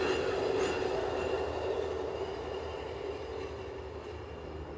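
Hi-rail pickup truck rolling along the rails on its steel guide wheels, with a steady rolling and ringing from wheel on rail mixed with its engine. The sound fades steadily as it moves away down the track.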